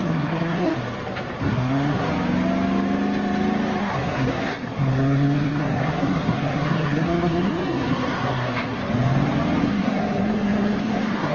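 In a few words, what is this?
truck engine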